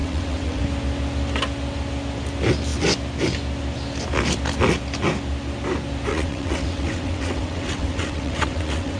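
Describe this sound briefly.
Farrier working a horse's hoof.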